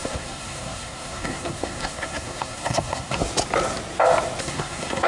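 Wooden spoon stirring and scraping a sugary coconut mixture around a nonstick pot, with many small taps and clicks and two louder scrapes near the end.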